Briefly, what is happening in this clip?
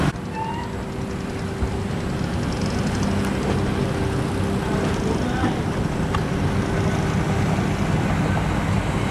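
Engine running steadily under outdoor background noise.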